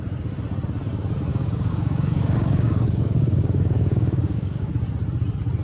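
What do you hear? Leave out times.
Motor vehicles passing on a nearby road.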